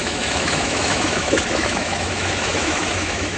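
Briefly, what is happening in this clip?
Shallow lake water splashing and lapping in a steady wash, with small waves washing in around legs wading through it.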